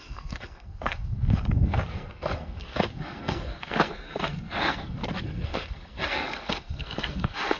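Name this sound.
footsteps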